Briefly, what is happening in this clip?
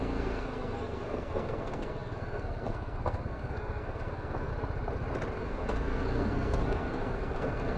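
BMW G 310 GS single-cylinder engine running at low revs as the motorcycle rolls down a rough dirt track. Tyres rumble over the dirt, with small clicks from stones under the wheels.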